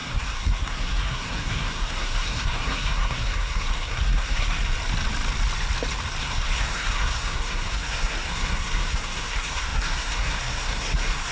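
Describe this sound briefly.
Steady rush and splash of water against a boat, over a low rumble, with a few faint clicks.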